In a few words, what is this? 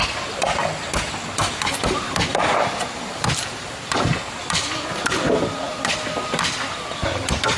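machete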